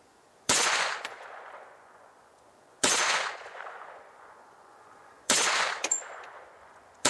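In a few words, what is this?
carbine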